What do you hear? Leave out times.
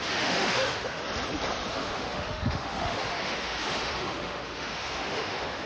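Small waves washing on a sandy shore, swelling and easing, with wind buffeting the microphone and faint voices of bathers.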